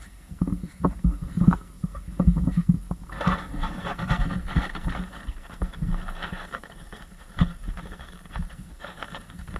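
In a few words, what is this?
camera handling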